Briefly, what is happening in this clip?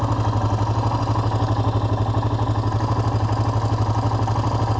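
Yamaha XT 600's single-cylinder four-stroke engine running as the bike is ridden over a rough forest trail.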